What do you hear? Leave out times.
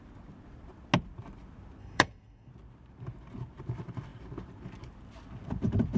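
Gloved hands working a gear knob and leather shift gaiter onto a manual gear lever.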